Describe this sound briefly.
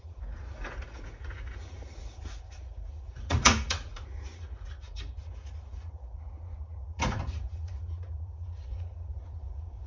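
Wooden kitchen cupboard doors being opened and shut.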